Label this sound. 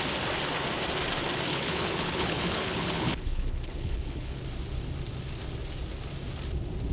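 rain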